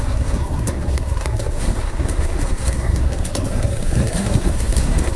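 Scania 113 truck's diesel engine running steadily while driving, heard from inside the cab as a low rumble, with light ticks and rattles.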